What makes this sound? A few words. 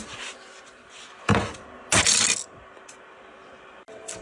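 3D printer build plate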